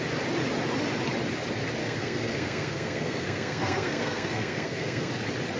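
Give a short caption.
Steady rushing of a river flowing.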